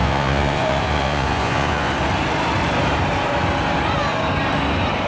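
Small car engines running as a line of classic SEAT 600 cars rolls slowly past, under a crowd's talk.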